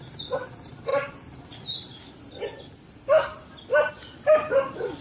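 A dog barking repeatedly, about eight short barks at uneven spacing, the loudest in the second half.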